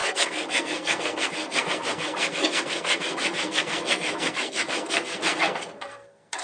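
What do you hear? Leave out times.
Handsaw cutting through the wood at the base of a turned bowl, with quick, even back-and-forth strokes.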